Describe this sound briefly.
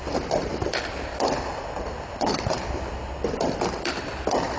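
Table tennis balls clicking in a fast, steady series as they bounce on the table and are struck with the bat in a multi-ball drill: backspin balls fed one after another and returned with backhand topspin strokes.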